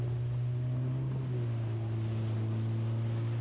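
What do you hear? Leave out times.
Jet ski engine running over open water with spray.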